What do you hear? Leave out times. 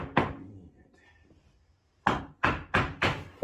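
Hammer blows on a wooden block held against an ATV's front brake drum, tapping the drum onto the hub over freshly adjusted brake shoes.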